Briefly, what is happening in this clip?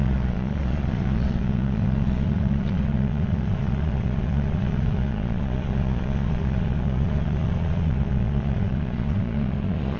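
Semi truck's diesel engine running steadily, heard inside the cab as the truck moves slowly.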